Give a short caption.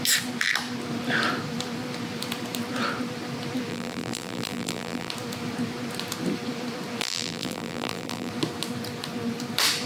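Wood campfire crackling in a brazier, with irregular small snaps and a few louder pops.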